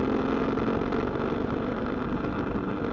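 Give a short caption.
KTM Duke 250's single-cylinder four-stroke engine running on the move, close to the exhaust, over steady wind and road noise.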